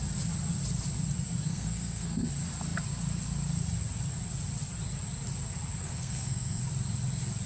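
Outdoor ambience: a steady low rumble under a constant high-pitched whine, with a couple of faint short chirps about two and two and a half seconds in.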